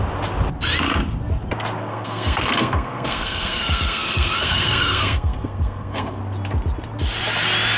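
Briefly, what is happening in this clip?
Power drill running in several separate bursts, its motor whine rising and falling in pitch, tightening the mounting bolts of a truck bed rack, with sharp clicks between the bursts.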